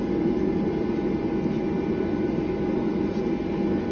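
Steady cabin drone of a Boeing 737-800's CFM56 jet engines running at low power while the airliner taxis on the ground, heard inside the cabin, with a faint steady whine above the low rumble.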